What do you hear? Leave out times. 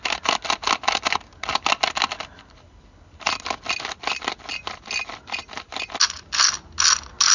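A puzzle cube being turned by hand.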